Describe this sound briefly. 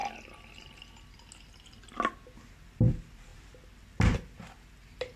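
Iced tea poured from a plastic bottle into a glass champagne flute.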